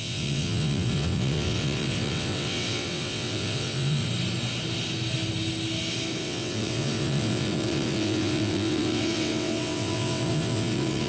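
Three voices in an experimental vocal piece, making a steady rushing, breathy drone with a low rumble beneath it and a few held tones, one of them returning about four and a half seconds in.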